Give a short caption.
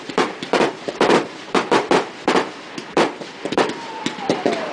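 Fireworks display.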